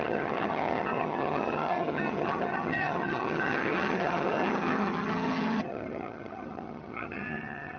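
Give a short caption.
Several bilcross race cars' engines revving hard, their pitch rising and falling with throttle and gear changes.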